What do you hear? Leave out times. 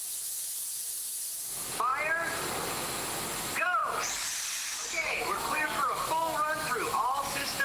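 Hiss of a water jet spraying, with a voice talking over it for much of the time.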